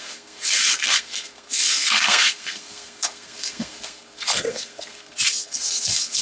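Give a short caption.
Plastic bubble wrap rustling and crinkling in irregular bursts as it is handled and wrapped for shipping. A faint steady hum runs underneath.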